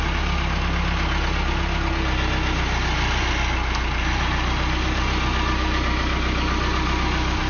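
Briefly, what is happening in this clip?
Case 580 Super L backhoe's diesel engine running steadily as the machine is driven.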